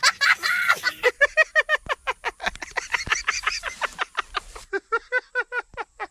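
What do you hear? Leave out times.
Hearty laughter.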